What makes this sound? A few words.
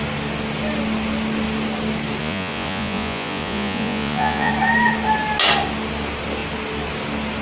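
rooster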